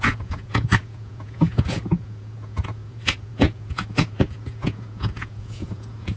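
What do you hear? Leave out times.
Hobby knife blade cutting curves into a strip of masking tape on a work mat: faint, irregular small clicks and scratches as the blade presses and drags through the tape.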